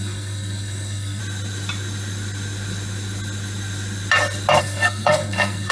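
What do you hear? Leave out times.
Wooden spatula stirring cumin seeds in hot oil in a non-stick frying pan, tempering them until they brown.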